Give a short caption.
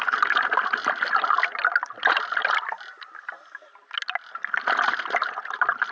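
Scuba diver breathing underwater through a Mares regulator.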